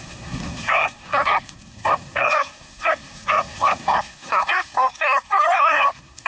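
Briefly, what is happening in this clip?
A pack of beagles baying on a rabbit's scent, a rapid, overlapping stream of short cries from several hounds at once.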